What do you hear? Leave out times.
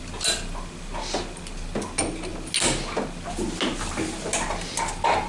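Irregular small clicks and knocks of hands handling the Meyer E47 plow pump's solenoid coil and its wiring.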